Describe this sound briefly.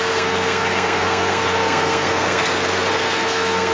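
Large drum wood chipper running and chipping wood: a loud, steady mechanical clatter with a steady whine.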